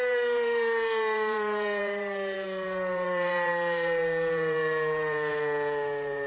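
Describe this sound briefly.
Overhauled E57 electromechanical siren sounding a test alarm: it winds down in pitch.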